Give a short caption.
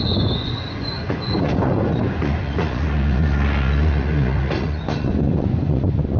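Chinese-built passenger coaches rolling past close by, their wheels clacking in a steady rhythm over the rail joints.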